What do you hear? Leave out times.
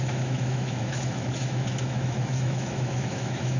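Steady low hum and hiss of a supermarket's air conditioning.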